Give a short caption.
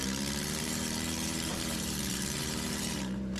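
Compact demolition derby car's engine heard from inside its stripped cabin, revving up and falling back again and again.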